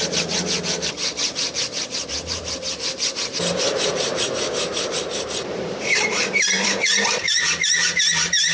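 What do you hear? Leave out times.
Hand files rasping back and forth over a ribbed metal shovel knob clamped in a bench vise, in fast, even strokes.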